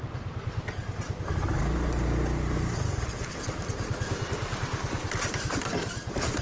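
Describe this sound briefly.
2008 Yamaha R6 inline-four sport bike with an Akrapovic megaphone exhaust, ridden in city traffic. The engine pulls up through the revs several times, with steady cruising stretches at constant revs in between.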